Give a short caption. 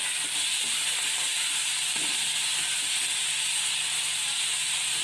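Oil sizzling in a steel wok while a wooden spatula stirs and scrapes a green spice paste.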